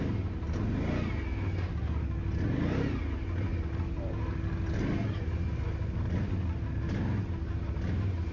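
Quad bike (ATV) engine running at low speed, its revs swelling up and falling back several times as it crawls over rough dirt mounds.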